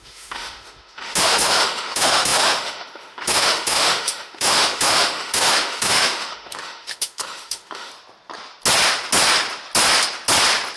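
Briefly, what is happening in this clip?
Glock 34 9mm pistol fired rapidly in pairs and strings of shots, close to the microphone.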